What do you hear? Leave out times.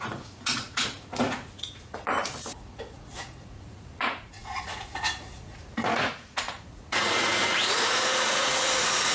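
Irregular knocks and clatters of wooden boards and hand tools handled on a workbench.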